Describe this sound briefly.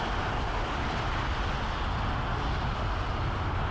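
Car driving on wet roads in the rain: a steady wash of tyre spray and rain noise over a low engine and road hum, unchanging throughout.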